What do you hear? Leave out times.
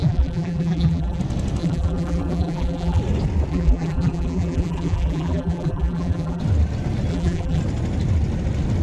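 A motorboat engine running steadily and loudly, a continuous low chugging with a fast even beat.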